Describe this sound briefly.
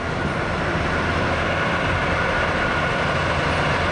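Diesel train running through a station.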